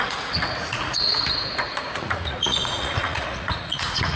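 Table tennis rally: a plastic ball clicking off bats and table in quick, irregular succession in a large hall, with a few brief high squeaks.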